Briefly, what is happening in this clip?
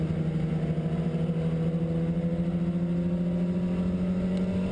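Four-cylinder IMCA sport compact race car engine, loud from inside the cabin, held at high revs under racing load.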